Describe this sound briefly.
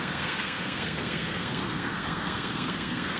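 Airbus H145 police helicopter running on the ground with its turbines and main rotor turning, giving a steady, unchanging turbine whine and rotor noise.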